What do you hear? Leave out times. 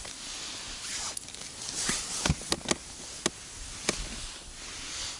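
Rustling and hissing of a jacket sleeve and fine fishing line being handled over an ice-fishing hole while a fish is played.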